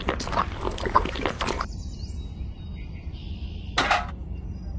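Wet sand-and-cement mix sliding out of a toy cement mixer's drum into a small bucket, a gritty crackling pour that stops after about two seconds. About four seconds in, a single sharp clink as the bucket is picked up.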